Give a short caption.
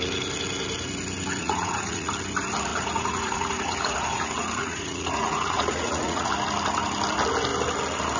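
Vintage K&O battery-powered toy Evinrude outboard running on three volts with its propeller in a jar of water.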